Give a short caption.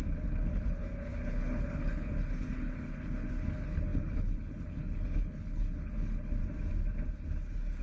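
Steady low rumble inside the cabin of a Subaru Crosstrek driving slowly along a gravel track: the flat-four engine running under light load, mixed with tyre and suspension noise from the loose surface.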